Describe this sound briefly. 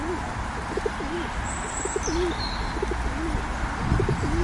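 A pigeon cooing.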